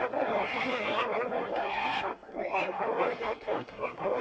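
Hunting dogs barking and yelping while they hold a wild boar at bay, and the boar squealing, in a continuous din of overlapping calls.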